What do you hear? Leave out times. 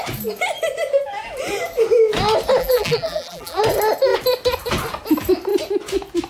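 People laughing on and off, in short rapid runs, with scattered sharp knocks and thumps.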